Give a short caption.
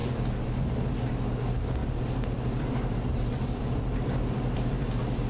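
Steady low electrical hum with hiss over it, unchanging, with a few faint brief rustles or murmurs now and then.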